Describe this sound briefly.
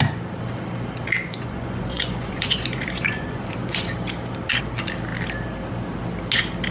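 Eggs cracked one after another against a ceramic mug and broken open into it: a series of short, sharp taps and shell cracks.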